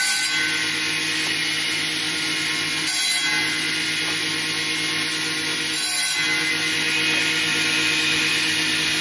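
Electric table circular saw running with a steady motor hum, its blade cutting through branches four times, a few seconds apart.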